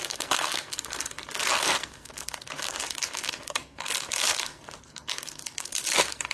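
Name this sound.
plastic wrapper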